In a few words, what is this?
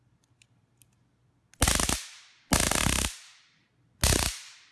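stun gun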